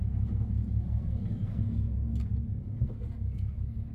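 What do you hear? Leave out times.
Fishing boat's engine running steadily, a deep, even hum.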